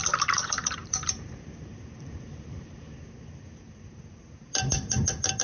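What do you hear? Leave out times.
Face-painting brushes clinking and rattling against their container as a liner brush is picked out.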